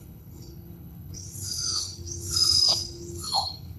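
Young border collie whining high and giving several short yips that fall in pitch, the whine building about a second in and the yips coming near the end, while it holds a sit-stay.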